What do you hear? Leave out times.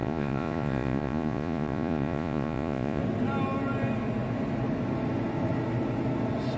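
Tractor engine running steadily while the tractor drives along crop rows pulling a row-crop hoe, heard from inside the cab. A higher whine comes and goes over the engine hum.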